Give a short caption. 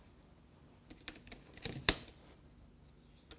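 Light plastic clicks and rustling as a corrugated plastic air duct is pushed into a plastic ventilation manifold's spigot and clipped in place. A few sharp clicks.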